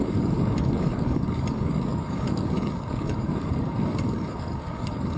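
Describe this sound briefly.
Steady wind buffeting and road rumble picked up by a handlebar-mounted GoPro Hero 2 on a bicycle riding along an asphalt road.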